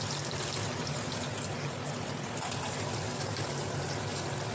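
Steady pouring and trickling of water as boiled noodle water drains through a steel colander, with one light click about two and a half seconds in.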